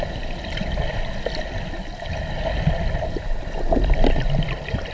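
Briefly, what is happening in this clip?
Underwater ambience picked up by a camera in a waterproof housing.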